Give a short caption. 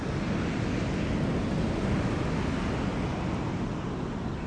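Wind buffeting the microphone over the steady wash of surf breaking and running up the beach.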